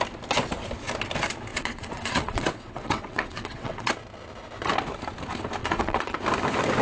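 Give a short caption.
Clear plastic blister packaging crinkling and crackling as action figures are handled and pulled from their tray, with many separate clicks and snaps in uneven spells.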